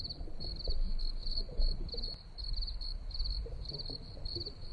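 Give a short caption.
Crickets chirping in a steady, rapid, high pulsing that never lets up, over a low uneven rumble that swells and fades.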